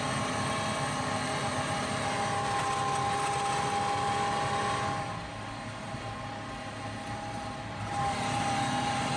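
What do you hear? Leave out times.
John Deere 6155R tractor running under load while pulling a plough, heard from inside the cab: a steady engine and drivetrain drone with a whine on top. It grows louder and quieter several times as the work goes on.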